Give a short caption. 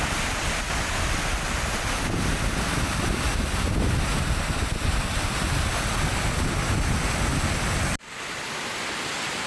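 River whitewater rapids rushing steadily, a dense even roar of churning water.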